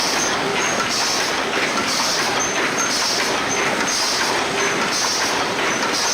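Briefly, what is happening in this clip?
Double wall paper cup machine running at production speed.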